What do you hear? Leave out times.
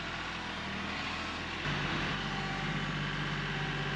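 Kioti CK3510SE compact tractor's diesel engine running steadily while its grapple handles logs.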